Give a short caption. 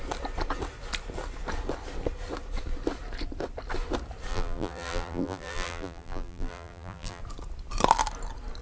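Close-miked eating sounds: crisp crunching and chewing of crispy fried pork belly, many sharp crackles in a row.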